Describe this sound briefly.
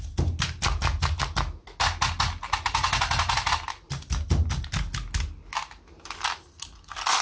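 Hands handling plastic candy packs and a plastic toy gumball machine: a dense burst of crinkling and clicking.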